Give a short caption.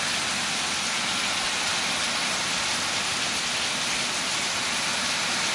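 Heavy rain pouring down, a steady, even hiss with no letup.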